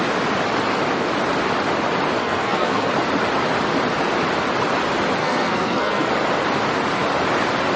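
River rapids rushing over rocks: a loud, steady wash of moving water.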